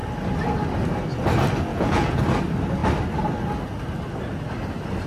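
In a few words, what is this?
tram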